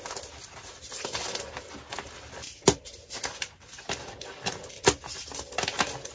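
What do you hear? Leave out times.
Dyed gym chalk blocks crushed and crumbled by hand: irregular crunches and sharp snaps over a steady powdery crumbling.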